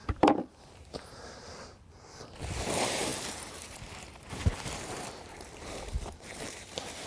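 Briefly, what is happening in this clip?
A sack handled and lifted with rustling and a few knocks.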